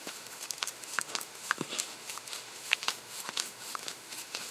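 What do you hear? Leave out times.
A hairless munchkin cat licking a glass screen.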